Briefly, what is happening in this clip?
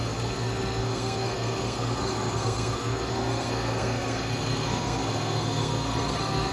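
A steady mechanical drone with a constant low hum and a few faint steady tones, unchanging throughout.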